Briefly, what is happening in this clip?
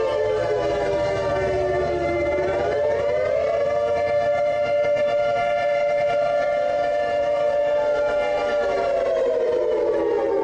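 Outdoor civil defense warning siren sounding a test, loud.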